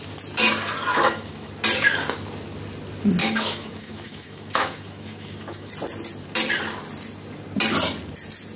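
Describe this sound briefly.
A metal spatula stirs cooking turnip and greens in a steel kadhai, scraping and clinking irregularly against the pan.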